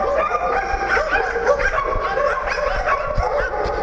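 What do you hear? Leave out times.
Several dogs barking and yipping at once: a continuous chorus of short, overlapping barks with no pause.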